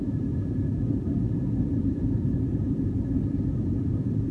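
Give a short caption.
Airliner cabin noise during the climb after take-off: a steady low rumble of engines and airflow.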